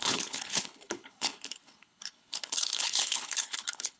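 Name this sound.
card pack wrapper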